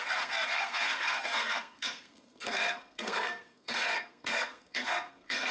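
Metal flat-tipped spoon scraping the bottom and sides of a cast-aluminum pot while stirring thick tomato gravy, scraping off tomato that has started to stick. The scraping is continuous at first; from about two seconds in it comes in separate strokes, about two a second, each starting sharply.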